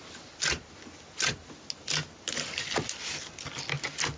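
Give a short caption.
Hands squishing glossy slime.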